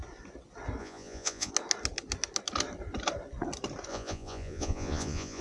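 Mountain bike rolling over dry, leafy, rocky singletrack: bumps and rattle from the trail, with a quick run of sharp ticks about one and a half seconds in and scattered ticks after.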